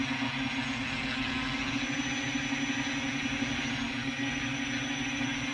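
Multirotor drone's motors and propellers humming steadily in flight, an even, unchanging drone with a strong low hum.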